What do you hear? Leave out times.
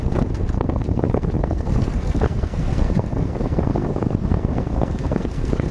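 Steady wind rumble on the camera microphone over the running engine of an adventure motorcycle riding a gravel dirt road.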